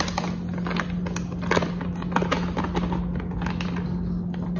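Plastic bag of tapioca starch crinkling as it is squeezed and shaken empty over a stainless steel mixing bowl, with scattered sharp clicks and taps, the loudest about a quarter second in and near two seconds in. A faint steady hum runs underneath.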